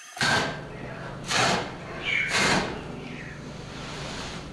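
Three short puffs of breath, about a second apart, blowing sanding dust off a wooden reed organ reed pan.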